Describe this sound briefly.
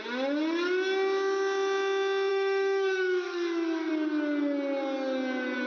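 Air-raid warning siren sounding loud over a city.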